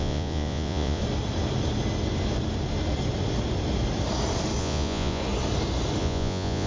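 Airbus A320 in flight on final approach, flaps just set to full: a steady rumble of engines and rushing air. A brighter hiss joins it about halfway through.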